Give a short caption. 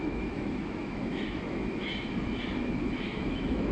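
Moscow metro 81-765 "Moskva" train running, heard from inside the carriage: a steady rumble of wheels and running gear that grows steadily louder. A faint high steady whine and short high chirps sound through it.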